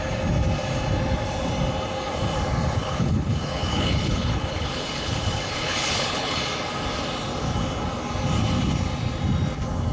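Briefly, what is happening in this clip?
Bombardier Global 7500 business jet's twin GE Passport turbofans running at low power as the jet taxis, a steady whine of several tones over a rushing hiss, with an uneven low rumble underneath.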